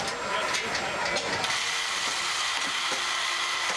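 Steady roar of the propane burners that fire a crawfish-boil cooker, with a high steady tone joining about one and a half seconds in and a few light knocks from the stirring paddle on the steel tray.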